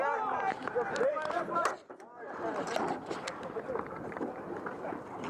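Dek hockey play: untranscribed voices of players and onlookers, with a few sharp clacks of sticks and ball, one about one and a half seconds in and two more a second or so later.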